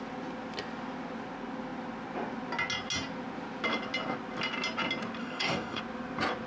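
Small metal parts clicking and knocking by hand against an aluminium frame rail while a flange bearing and its screws are fitted. The clicks are irregular, start a couple of seconds in, and a few of them are sharp and loud.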